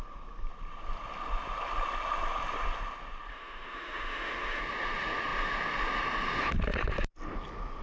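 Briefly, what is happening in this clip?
Surf washing over a rocky reef and wind buffeting the microphone, with a thin steady tone underneath.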